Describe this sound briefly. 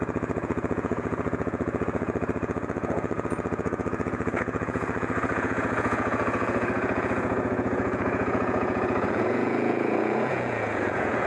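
CFMOTO 500 quad's single-cylinder four-stroke engine idling steadily.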